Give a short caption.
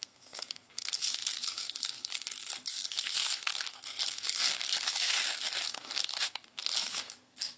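Foil trading-card booster pack wrapper being torn open and crinkled in the hands.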